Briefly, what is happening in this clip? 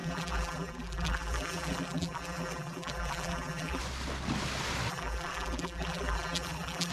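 A boat under way, its bow wave rushing and splashing along the hull in uneven surges, with wind buffeting the microphone.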